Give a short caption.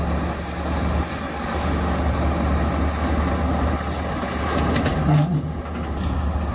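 Heavy diesel earth-moving machinery, bulldozers and dump trucks, running with a low steady drone.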